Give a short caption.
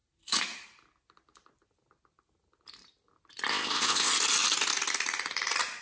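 Slime-filled rubber balloons being handled and squeezed over a glass bowl of foam slime: rubbery squeaks, crackles and squelches.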